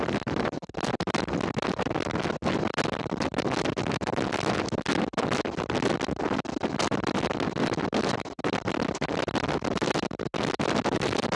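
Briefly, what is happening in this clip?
Ride noise aboard an open-topped 1934 English Electric Blackpool boat tram running steadily along the line: wheel-on-rail rumble under heavy wind on the microphone, with frequent brief buffets.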